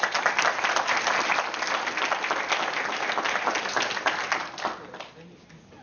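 Audience applauding, a dense patter of many hands clapping that begins just after the opening and fades out about five seconds in.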